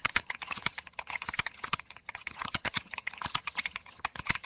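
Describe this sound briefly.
Fast typing on a Keychron K8 Pro mechanical keyboard, a rapid stream of key clicks.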